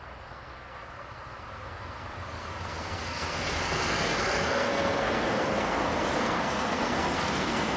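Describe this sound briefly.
Intermodal freight train hauled by two Crossrail Re 436 electric locomotives, approaching and passing.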